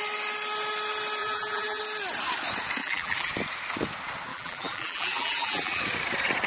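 Homemade RC airboat's electric motor and air propeller whining at a steady pitch, then winding down with a falling pitch about two seconds in as the throttle is backed off. After that come water noise and a few scattered knocks.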